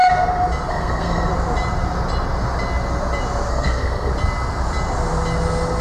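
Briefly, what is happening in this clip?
Prussian T3 steam tank locomotive running slowly.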